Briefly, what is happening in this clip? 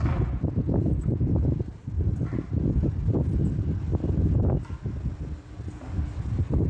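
Wind buffeting the camera's microphone.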